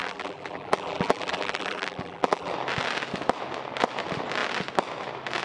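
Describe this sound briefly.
Fireworks display.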